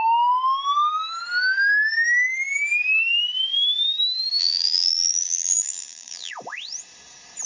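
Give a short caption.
Sine-wave test tone sweeping steadily upward in pitch, from a low hum to a very high whistle, played loudly through a Sharp GF-575 boombox's speakers.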